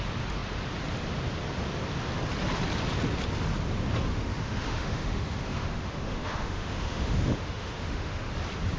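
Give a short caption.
Sea surf washing and splashing against rocks in a narrow inlet, with wind buffeting the microphone. The wash is steady.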